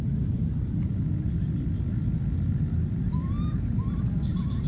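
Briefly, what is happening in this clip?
Steady low rumble of wind buffeting the microphone.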